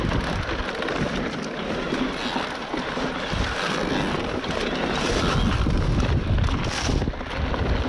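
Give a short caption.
Wind rushing over the camera microphone as an electric mountain bike rolls fast along a dirt singletrack, with tyre noise on the dirt and scattered knocks and rattles from the bike over bumps.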